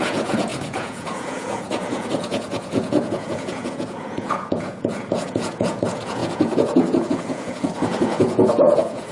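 Paper being rubbed and pressed by hand against cotton-linen canvas: faint, irregular scratching and rustling as a laser-printed photocopy transfer is worked onto the fabric.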